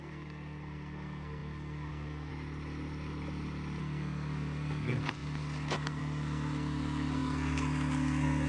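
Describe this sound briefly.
Small outboard motor on a sailing yacht running steadily, getting louder as the boat comes close.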